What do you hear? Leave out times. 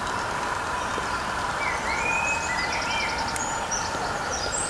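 Wild birds calling in woodland in the early morning: scattered short chirps and trills over a steady background hiss, with a few faint clicks.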